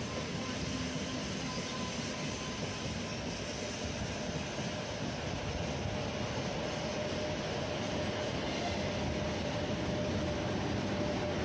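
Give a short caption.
Freight train of loaded gondolas and boxcars rolling past, a steady rumble and clatter of wheels on the rails.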